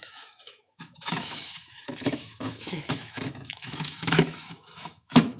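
Rapid, irregular clicks and knocks of things being handled in a refrigerator, with one sharp, louder knock near the end.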